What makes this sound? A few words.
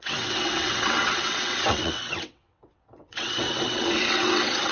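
cordless drill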